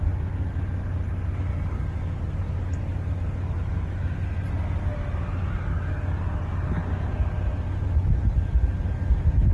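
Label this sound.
wind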